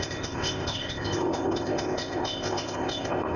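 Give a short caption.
Grade-crossing warning bell ringing in rapid, even strikes as a diesel-hauled passenger train passes close by, with the locomotive and wheels running underneath.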